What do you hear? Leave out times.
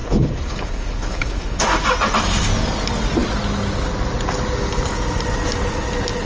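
Car running on a rain-wet city street, over a steady wash of street noise.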